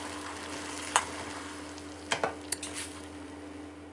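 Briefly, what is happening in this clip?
A steel spatula scraping and knocking against a steel wok as oyster mushrooms and green onions are stir-fried.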